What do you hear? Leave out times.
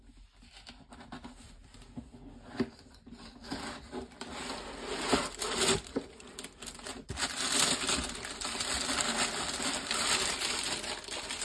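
Tissue paper crinkling and rustling as gloved hands fold it back inside a cardboard shoebox, in long loud stretches with quieter gaps between. The box and the sneaker are handled in between.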